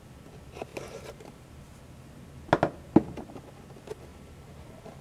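Hands working open a cardboard figure box with a small knife: a few soft scrapes and taps, with the sharpest ones about two and a half seconds in.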